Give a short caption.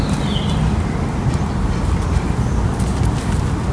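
Rabbits chewing dandelions: a few faint, scattered crunching clicks over a low steady rumble.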